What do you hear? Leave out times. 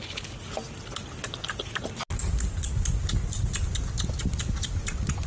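A person chewing with sparse, sharp smacking clicks.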